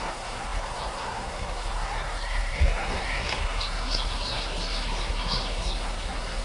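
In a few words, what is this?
birds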